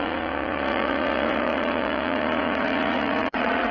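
Car engine running steadily, heard from inside the cabin, its pitch easing down a little. The sound drops out for an instant about three and a half seconds in.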